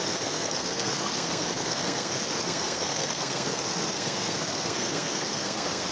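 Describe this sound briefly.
Heavy rain pouring down steadily: an even, unbroken hiss of a downpour that never lets up.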